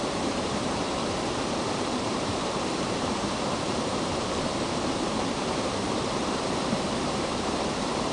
Lindrick with Studley Royal and Fountains, UK - The Cascade ...
The Cascade ... Studley Royal Water Gardens ... lavalier mics clipped to sandwich box ... warm sunny afternoon ... distant Canada geese ...
Ripon, UK, 15 September 2016, 14:00